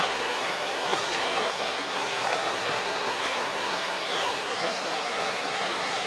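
Passenger cars of a train rolling past on the rails: a steady rush of wheels on track, with a couple of light clicks about a second in.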